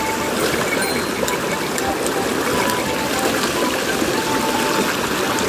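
Shallow creek water running steadily over rocks in a small riffle.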